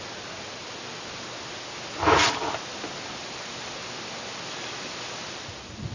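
An 18650 lithium-ion laptop cell in thermal runaway ruptures inside a burn bag: one loud, sharp pop about two and a half seconds in, over a steady hiss.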